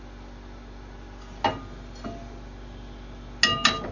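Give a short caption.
Frying pan of oil heating on a gas stove.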